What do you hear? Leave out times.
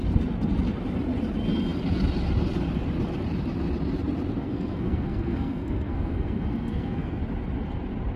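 Steady rushing noise of water and wind on the microphone as a swimmer swims breaststroke in a pool.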